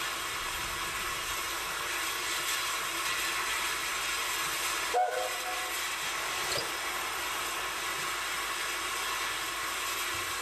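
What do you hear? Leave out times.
NGG16 Garratt steam locomotive hissing steadily with escaping steam as it pulls slowly away.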